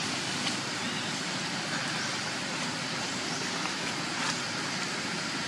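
Steady outdoor background noise, an even hiss with no clear pitch, and two faint clicks.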